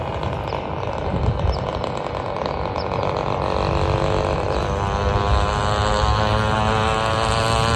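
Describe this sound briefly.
A motor vehicle drives past: its engine note builds and slowly rises in pitch.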